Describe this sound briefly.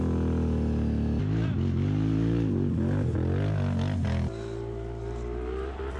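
ATV engine revving hard while clawing up a steep dirt slope, its pitch wavering up and down.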